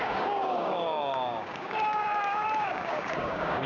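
Football stadium crowd: supporters shouting and chanting in the stands, with several voices sliding down in pitch and then a long held shout.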